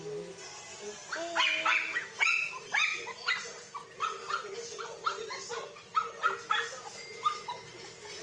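Pomeranian dog barking and yipping in a quick run of short, high calls, about two or three a second, starting about one and a half seconds in and stopping near the end.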